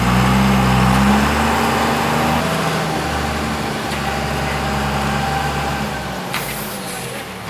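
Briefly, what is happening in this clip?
Eicher Pro 5025 T tipper truck's diesel engine revving and pulling away.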